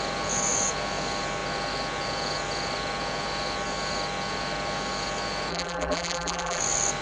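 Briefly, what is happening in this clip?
Night insects, crickets by the sound, calling at a waterhole.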